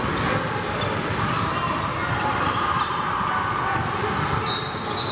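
Youth basketball game sounds in a gym: the ball dribbling on the hardwood floor, with voices from players and spectators echoing in the hall. A thin high steady tone comes in near the end.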